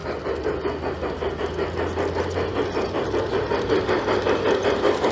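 G-scale model steam locomotive pulling a short freight train along garden track: a rapid, even rhythmic beat of about five a second that grows slowly louder as the train draws near.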